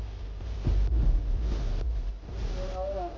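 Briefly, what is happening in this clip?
Wind rumbling and buffeting on the microphone in uneven gusts.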